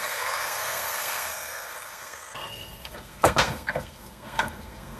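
Corded electric drill boring out the bolt holes of a metal intake manifold spacer plate clamped in a vise, the motor and bit running steadily. The drilling stops about two and a half seconds in, followed by a few clicks and knocks as the part is handled.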